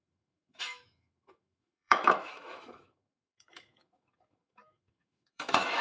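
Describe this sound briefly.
Chef's knife chopping shallots on a wooden cutting board.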